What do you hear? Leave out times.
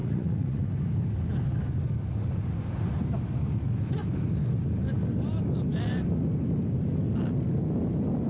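Steady low rumble of a vehicle driving down a winding road, road and wind noise.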